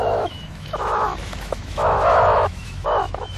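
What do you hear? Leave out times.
Hen clucking.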